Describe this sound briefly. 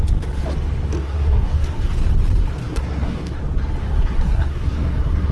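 Wind buffeting the microphone on an open fishing boat, over a steady low drone from the boat's engine.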